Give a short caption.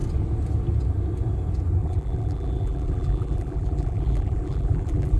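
Steady low road and engine rumble of a moving car, heard from inside its cabin.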